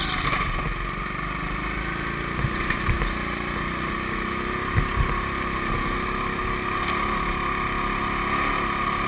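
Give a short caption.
Go-kart motor running steadily, heard from on board, its pitch slowly rising and falling as the kart speeds up and slows through the corners, with scattered short knocks.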